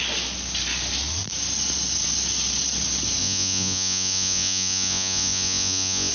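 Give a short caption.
Steady hiss and low hum of an early sound-film recording.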